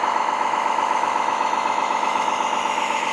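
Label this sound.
RC truck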